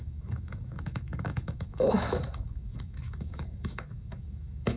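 Small irregular metal clicks and scrapes as a small flathead screwdriver pries under the metal cover of a planner's ring mechanism, with a plastic card against the leather, working the cover loose. A brief vocal sound comes about two seconds in, and a sharper click near the end.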